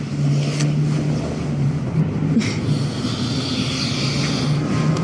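A steady low drone of held tones, with a short sharp sound about two and a half seconds in and a soft hiss that rises over it for a couple of seconds.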